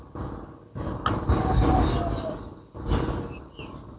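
A putter striking a golf ball once, a single short knock about two seconds in, over a faint outdoor background.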